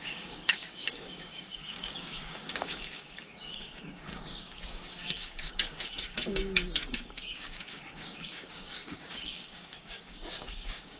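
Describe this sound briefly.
Birds chirping and calling faintly.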